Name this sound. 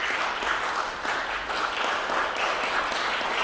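applause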